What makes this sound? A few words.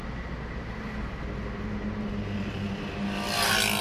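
motorcycle exhaust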